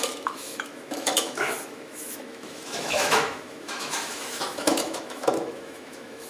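Electrical cable being pulled up and fed into a ceiling light box: scraping and rustling of the cable with small clinks and clicks against the box, and a longer scrape about two and a half seconds in.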